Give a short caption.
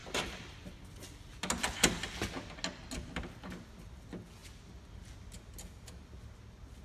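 Metal clanks and clicks of an enclosed cargo trailer's door latch bars and padlocks being worked and locked.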